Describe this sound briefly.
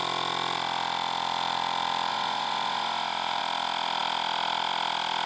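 Fanttik X8 battery-operated portable tire inflator running, its small air compressor pumping up a motorcycle tire from about 31 toward 35 PSI. A steady, not too loud mechanical hum with a strong mid-pitched tone.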